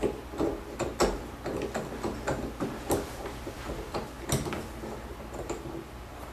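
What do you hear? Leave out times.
Phillips screwdriver turning out the screw inside a Moen tub faucet's cartridge stem.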